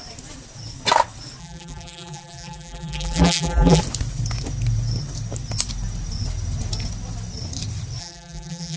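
Raw duck carcass being handled and pulled apart on a wooden chopping stump: three sharp knocks against the wood, the loudest about three seconds in, then low rustling handling noise.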